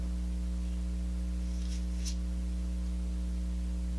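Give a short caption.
Steady electrical mains hum, with a few faint light clicks.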